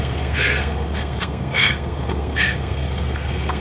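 A person breathing hard during exercise: three short, forceful exhalations about a second apart. A few light clicks fall between them, over a low steady hum.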